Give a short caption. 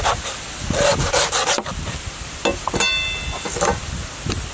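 A large knife chopping and shaving the husk of a green young coconut: repeated sharp knocks of the blade biting into the husk.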